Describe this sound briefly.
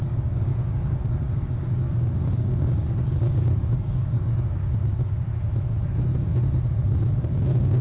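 Steady low rumble with a faint hiss above it, unchanging throughout; no calls or distinct sounds stand out.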